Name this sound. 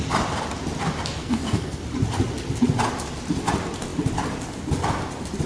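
horse hooves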